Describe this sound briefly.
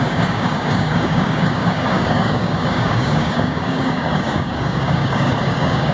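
Steady driving noise of a road vehicle at speed: tyre, wind and engine noise with a low engine hum that drifts slightly in pitch.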